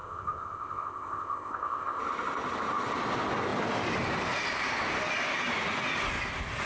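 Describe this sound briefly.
SBB locomotive-hauled passenger train of single-deck coaches approaching and passing at speed. A steady high hum from the track grows steadily louder.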